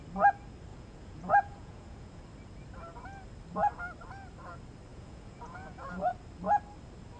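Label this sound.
goose hunt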